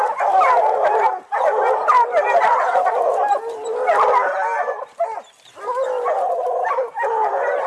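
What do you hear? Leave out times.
Dogs howling and yelping in a long, wavering, overlapping chorus, broken by a few short pauses.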